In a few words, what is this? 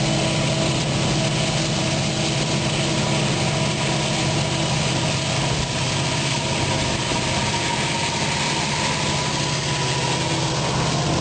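diesel locomotive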